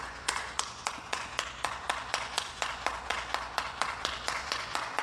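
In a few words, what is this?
hand clapping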